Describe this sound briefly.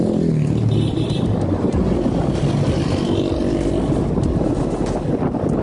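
Motor vehicles passing on the road.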